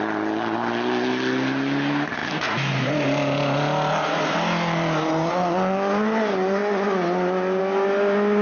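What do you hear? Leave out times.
Mitsubishi Lancer Evolution rally car accelerating hard.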